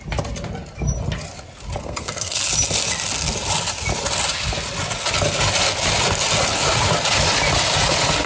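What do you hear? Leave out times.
Hand-cranked metal meat grinder crushing crunchy chocolate cereal into powder.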